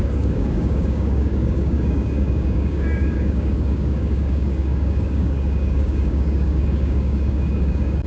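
Jet airliner taking off, heard from inside the cabin: a loud, steady low rumble as the plane runs down the runway and lifts off.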